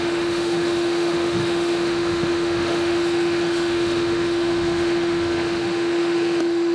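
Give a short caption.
Ridgid shop-vac running with a steady high hum as its hose nozzle sucks up dust and debris.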